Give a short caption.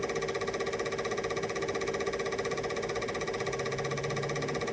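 8mm film projector running: a steady whirring hum with a fast, even mechanical rattle.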